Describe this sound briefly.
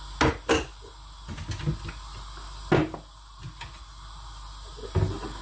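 Kitchen cupboard door and glass jars knocking as things are put away: about six separate knocks and clicks, spread out with quiet between them.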